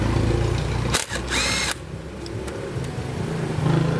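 A sharp click about a second in, then a brief whir from a small power tool, over a steady low hum.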